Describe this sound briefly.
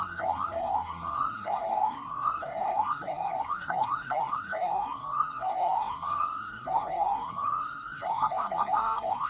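Ambulance siren heard from inside the ambulance's cab.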